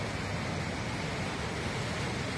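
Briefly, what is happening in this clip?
Steady rushing roar of a swollen, muddy river in flood.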